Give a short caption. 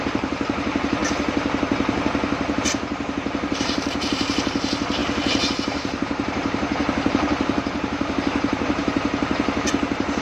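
Stationary engine running steadily, driving a table circular saw.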